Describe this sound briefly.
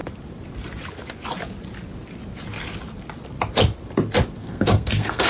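Slime being pressed, folded and kneaded by hand, giving a run of wet clicks, squelches and small pops.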